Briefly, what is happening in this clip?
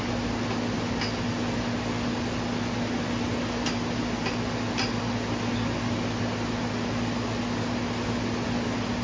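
Steady mechanical hum with a constant low tone.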